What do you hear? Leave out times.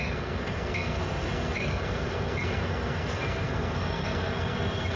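Amtrak California F59PHI diesel-electric locomotive and its passenger train moving through the station.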